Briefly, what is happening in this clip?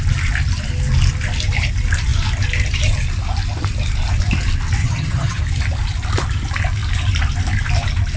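Garden fountain's water splashing and trickling into its basin, a steady patter over a low rumble.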